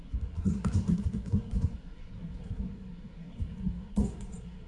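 Typing on a computer keyboard: a quick run of keystrokes in the first two seconds, then two single sharper clicks near the end, the last one the loudest.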